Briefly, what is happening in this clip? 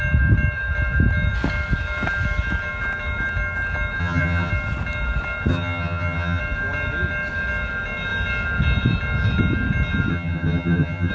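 Pair of diesel locomotives running light, their engines rumbling as they approach, with a steady high ringing tone over the top.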